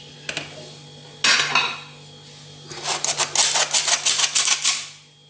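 A single clink, then a round dough cutter rattling and tapping quickly against a paper plate of flour for about two seconds as it is dipped in the flour.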